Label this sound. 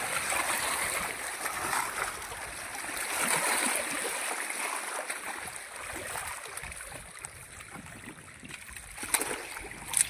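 water splashing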